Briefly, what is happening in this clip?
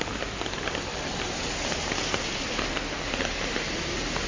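Steady rain hissing on a wet city pavement, with scattered drops ticking.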